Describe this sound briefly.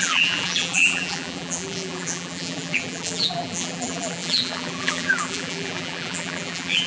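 Several birds calling in the trees, a scatter of short chirps and whistled notes, some sliding in pitch, over a steady low background hum and a faint constant high tone.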